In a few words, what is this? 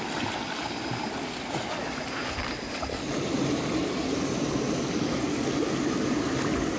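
river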